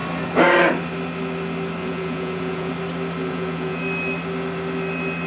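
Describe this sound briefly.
Mazak SQR-200 CNC lathe running a machining program: a steady machine hum with several constant tones, broken by about five short noisy surges.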